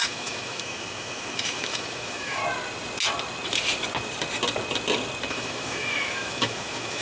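Handling noise of a plastic model interior panel and fabric seatbelt strap being threaded through it: two sharp clicks, one just after the start and one about three seconds in, then scattered light ticks and rustles. Two faint, short, high falling squeaks come about two and a half and six seconds in.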